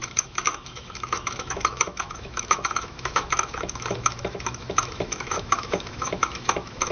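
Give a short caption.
Rapid, irregular clicking of a 3/8-inch ratchet with a spark plug socket running spark plugs down into the cylinder head.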